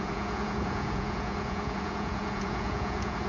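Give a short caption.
Engine of a tracked horizontal directional drilling rig running steadily while drilling an underground bore for a water pipe, with a constant low hum.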